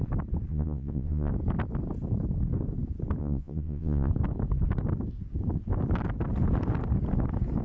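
Strong wind buffeting the microphone: a loud low rumble that rises and falls in gusts.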